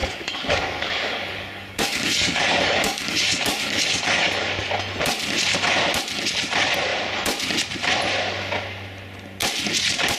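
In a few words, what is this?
rifle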